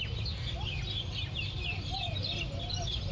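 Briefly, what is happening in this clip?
Many small birds chirping continuously, short high chirps overlapping one another, over a steady low background rumble.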